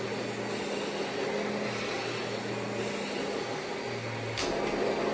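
Upright vacuum cleaner running, a steady motor drone with its head lowered to the carpet setting one notch past the pitch change, the best setting for suction. A single sharp click about four and a half seconds in.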